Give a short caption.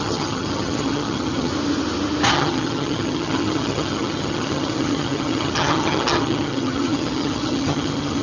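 Toy excavator's plastic bucket scraping and scooping soil.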